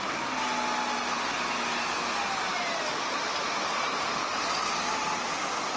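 Wheel loader's diesel engine running under load with a faint whine that rises and falls as it works its bucket in avalanche snow, over a steady rushing noise.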